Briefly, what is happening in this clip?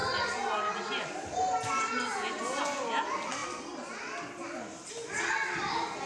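Many children talking and calling out at once: a continuous chatter of overlapping young voices, with no single voice clear enough to follow.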